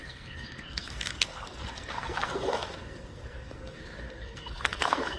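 A small rainbow trout splashing at the surface on the line as it is reeled in. Three bursts of splashing come about a second, two and a half and five seconds in.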